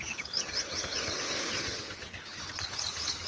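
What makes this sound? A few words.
bird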